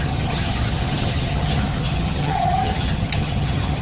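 Steady low hum and hiss of room background noise, with one brief faint whine a little past halfway.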